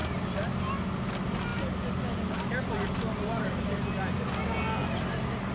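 Background chatter of many people talking at once over a steady low rumble of machinery.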